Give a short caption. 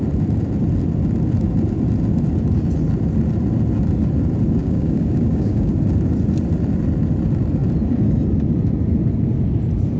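Cabin noise of an Airbus A321-231 climbing out after takeoff: the IAE V2500 turbofans and rushing air heard from a window seat behind the wing, a loud, steady, dense noise strongest in the low range.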